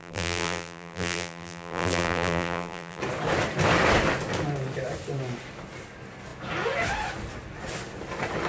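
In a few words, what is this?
broom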